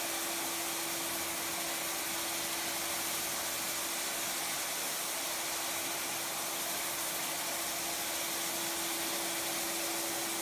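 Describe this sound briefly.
Rotary floor sanding machine with a dust-extraction hose running on a wooden parquet floor.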